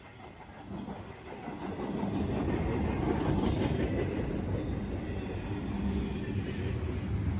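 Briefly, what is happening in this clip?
Loaded intermodal freight cars rolling past on steel wheels.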